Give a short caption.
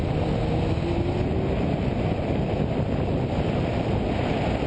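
Suzuki GSX-R sport bike's inline-four engine running at track speed under heavy wind rush on the bike-mounted camera, its pitch climbing and falling as the bike accelerates and slows.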